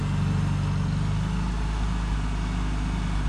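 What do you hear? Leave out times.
Farmall tractor engine running steadily under the load of pulling a plow through garden soil.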